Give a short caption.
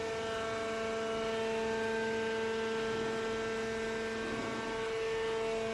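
Horizontal cardboard baler's hydraulic power unit running with a steady, loud whine.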